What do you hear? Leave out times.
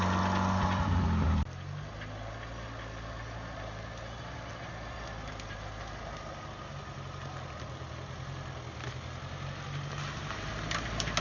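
UAZ-469 engine running as the four-by-four crawls through mud and brush.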